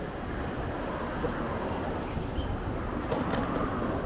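Steady wind and road rumble while riding along a paved city bike lane, with a few faint clicks and rattles, and traffic noise in the background.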